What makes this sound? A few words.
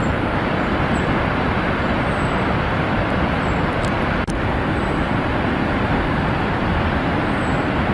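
waterfall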